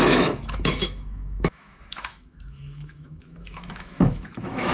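Metal cutlery clicking and tapping against a ceramic plate and bowl while eating, a few separate sharp taps, with rustling and chewing noises.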